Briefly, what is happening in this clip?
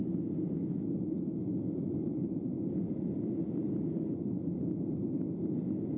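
Steady cabin noise of a Boeing 737-800 in flight, heard from a window seat: its CFM56-7B turbofans and the rush of air over the fuselage blend into an even, dense low rumble.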